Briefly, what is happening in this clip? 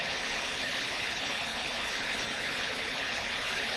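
Band sawmill running, its vertical blade cutting lengthwise through a large hardwood log in a steady, unbroken hiss.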